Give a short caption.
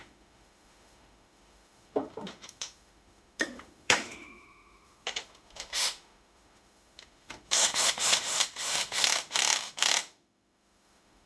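Metal tools and sockets clattering in a tool-chest drawer, with one brief ringing metal clink.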